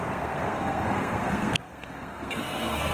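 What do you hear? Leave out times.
Steady city street traffic noise.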